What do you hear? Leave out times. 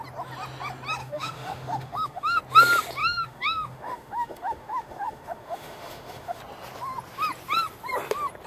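A litter of young labradoodle puppies whimpering and squeaking, many short high-pitched cries overlapping one another.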